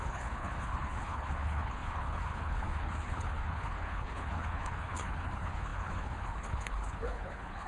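Steady low rumble and hiss with scattered light clicks; about seven seconds in, an Airedale terrier gives a couple of short whines.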